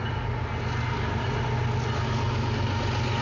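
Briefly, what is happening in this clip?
CSX freight train's diesel locomotives approaching, their steady engine drone growing louder as they near.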